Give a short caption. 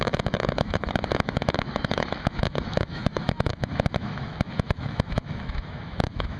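Fireworks display.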